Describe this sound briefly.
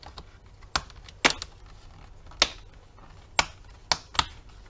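Plastic clips of an Asus F55V-series laptop's display bezel snapping loose as the bezel is pried off with a plastic pry tool: a long run of sharp, irregular clicks, some louder than others.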